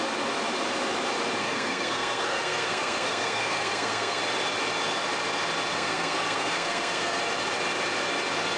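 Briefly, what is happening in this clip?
Cooling fans of a GPU mining rig running at high speed: a loud, steady whoosh with faint fan tones.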